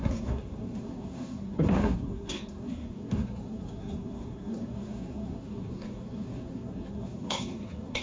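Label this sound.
water tap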